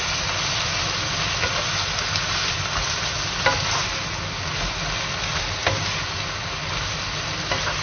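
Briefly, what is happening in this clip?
Cabbage and bok choy sizzling as they are stir-fried in a nonstick wok, with a wooden spatula scraping and clicking against the pan at irregular moments.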